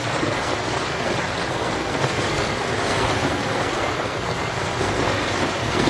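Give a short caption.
Ocean surf washing onto a sandy beach.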